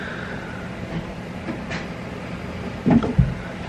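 Steady low hum of room background noise, with a brief soft thump about three seconds in.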